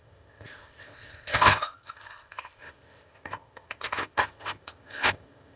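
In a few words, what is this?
car door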